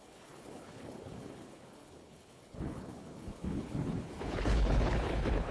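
Thunderstorm: a rain-like hiss fading in, then rolling thunder from about two seconds in, growing louder and heavier toward the end.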